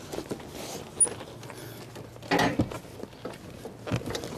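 Pop-up camper roof being pushed down by hand: scattered creaks and clicks from the folding frame and canvas, with one loud knock about two and a half seconds in and a smaller one near the end.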